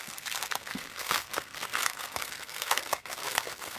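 Clear plastic bags of diamond-painting drills crinkling as hands sort through a bundle of them: a dense run of irregular crackles and rustles.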